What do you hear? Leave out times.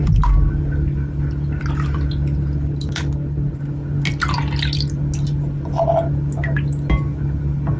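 Wooden spoon stirring milk in a glass bowl: scattered clicks, taps and small liquid sounds.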